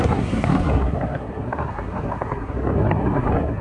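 Heavy wind buffeting the microphone over the rush of water and a small boat's outboard motor running at speed.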